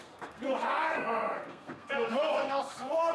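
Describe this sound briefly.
Men's voices in loud, drawn-out stage vocalising.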